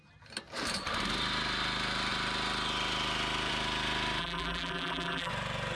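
Small petrol engine of an engine-driven water pump, pull-started: it catches about half a second in and then runs steadily.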